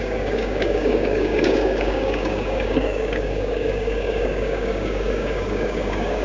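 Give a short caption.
Small electric motor of a model Sentinel shunting locomotive whirring steadily as it runs along the track, pulling a short train of wagons, with the odd sharp click from the wheels on the rails.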